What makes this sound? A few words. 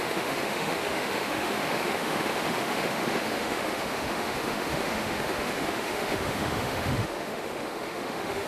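rain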